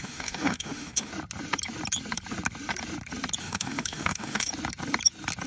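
Cedar bow-drill spindle rubbing in an alder hearth board as the bow is sawn back and forth: a rhythmic grinding whose pitch rises and falls with each stroke, with sharp clicks from the bow, cord and spindle.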